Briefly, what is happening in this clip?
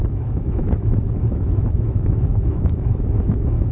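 Wind buffeting the microphone of a GoPro riding on a moving road bicycle: a loud, steady, low rumble.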